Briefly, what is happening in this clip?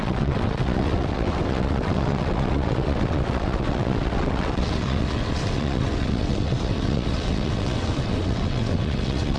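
Heavy wind noise on a motorcycle-mounted camera at highway speed.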